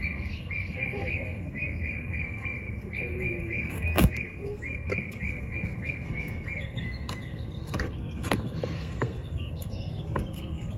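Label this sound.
bird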